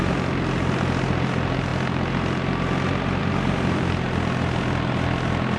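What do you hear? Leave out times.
Tractor-powered wheat thresher running at speed together with the tractor engine driving it.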